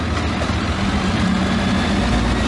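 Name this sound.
garbage truck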